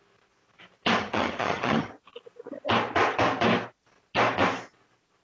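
Round aluminium cake tin filled with batter tapped down on a wooden table to level the batter: ten dull knocks in three quick runs of four, four and two.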